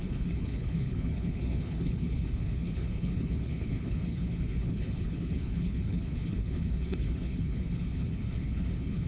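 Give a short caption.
Steady cabin noise of a jet airliner in flight from a window seat: an even engine and airflow rush, strongest in the low end, unchanging throughout.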